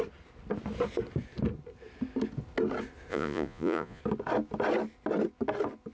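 Wooden beehive boxes being handled on a plywood board: a quick run of short wood-on-wood scrapes and knocks as a box is slid, lifted and set down, stopping near the end.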